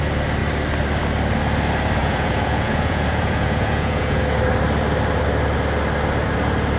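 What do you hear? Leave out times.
Cessna 152's four-cylinder Lycoming O-235 engine and propeller droning steadily, heard from inside the cabin with a haze of wind noise.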